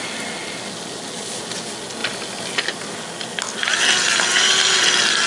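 Handheld electric roller body massager (Meditherapy Sok Sal Spin) being handled with a few light clicks. About three and a half seconds in its motor switches on with a click and runs steadily, the rollers spinning.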